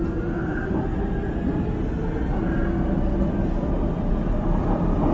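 Subway train running, a low rumble with a faint electric motor whine rising slowly in pitch, growing steadily louder.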